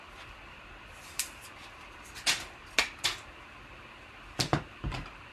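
Trading cards being handled and slid into plastic sleeves and holders: several short, sharp plastic rustles and clicks in small clusters.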